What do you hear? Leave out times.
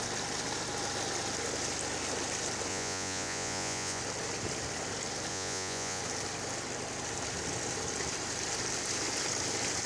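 Small motorcycle engine running at a steady speed while riding through floodwater, with water swishing and splashing around the wheels.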